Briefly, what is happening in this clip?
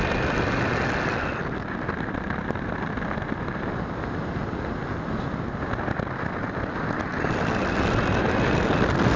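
Motor and propeller of a SIG Senior RC model airplane in flight, heard from the onboard camera under a steady rush of wind on the microphone.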